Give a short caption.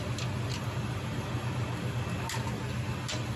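Phillips screwdriver backing screws out of a bill validator's bezel, with scattered light metallic clicks and ticks. The clicks sit over a steady low hum.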